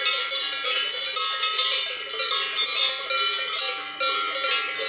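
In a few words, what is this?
cowbell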